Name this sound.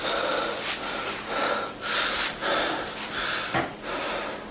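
breathing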